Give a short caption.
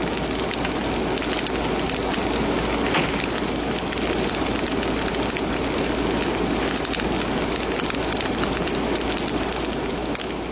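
Steady rain falling, with scattered sharper drop hits crackling over it.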